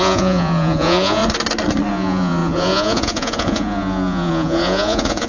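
A turbocharged four-cylinder hot hatchback revved hard through a loud aftermarket exhaust, the pitch climbing and falling about three times, with bursts of crackling exhaust pops.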